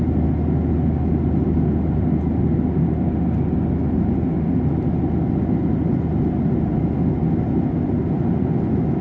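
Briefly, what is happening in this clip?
Steady in-flight cabin noise of a jet airliner: engines and rushing air heard through the fuselage from a window seat, an even low rush with a low hum underneath.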